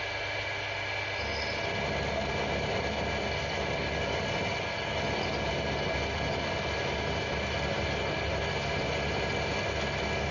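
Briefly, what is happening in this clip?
Mini mill running.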